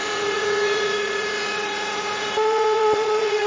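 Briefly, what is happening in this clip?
Router mounted in a router table, running steadily with a high whine.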